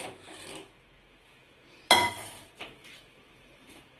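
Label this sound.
pot and spoon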